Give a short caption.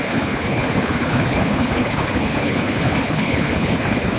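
Muddy flash-flood water rushing down a riverbed in a steady, unbroken rush.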